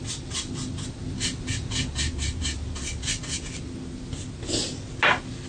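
Paintbrush stroking acrylic paint onto a thin wooden cutout: faint, quick scratchy brush strokes, about three a second, then a single sharp tap about four and a half seconds in.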